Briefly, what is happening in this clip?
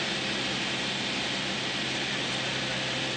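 Cessna 172's piston engine and propeller running steadily in flight, heard from inside the cabin.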